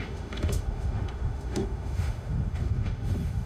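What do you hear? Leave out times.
Irregular light clicks and clatter of hand tools being handled on a workbench.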